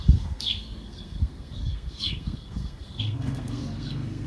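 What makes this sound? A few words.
bird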